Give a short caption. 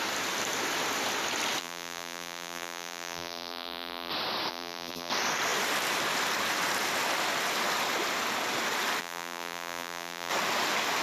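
Fast river current rushing over and around rocks: a steady wash of flowing water.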